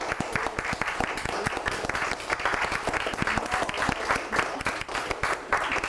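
Audience applauding, a steady spatter of many hand claps.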